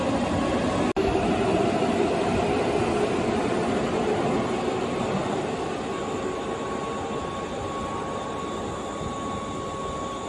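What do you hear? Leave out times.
Electric train sounds. First a steady hum with a faint high tone inside a standing car.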